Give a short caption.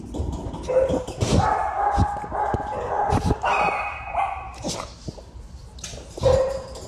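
Excited pug whining and yipping: several drawn-out pitched whines with short yips between them, mixed with scattered sharp clicks and knocks.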